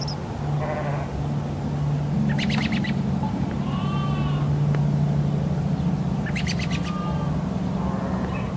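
Rural ambience of animal calls: two short rattling calls about two and a half and six and a half seconds in, with softer whistled calls between, over a steady low hum.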